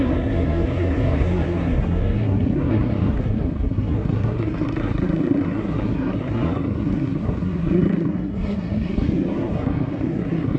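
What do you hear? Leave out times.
Off-road enduro motorcycle engine under way on a dirt track, its pitch rising and falling again and again as the throttle is opened and rolled off through the jumps and bends.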